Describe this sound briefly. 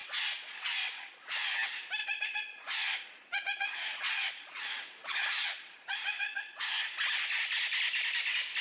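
Parrot squawking.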